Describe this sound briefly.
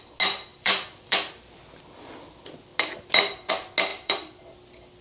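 Hammer striking a steel punch to drive the shift-rail shaft out of the 1927 John Deere D's transmission case, each blow ringing.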